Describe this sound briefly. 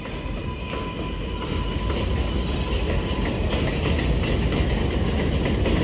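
R188 subway train running on an elevated steel structure, its wheels rumbling and clattering over the rails.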